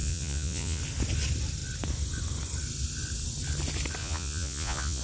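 A steady, high-pitched chorus of insects such as crickets, over a low rumble, with a few soft footsteps and clicks.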